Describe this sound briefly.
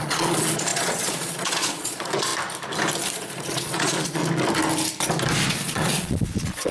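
A bunch of metal keys jingling and clinking while a key is put into a door's lock cylinder and turned, an irregular run of small metallic clicks and rattles.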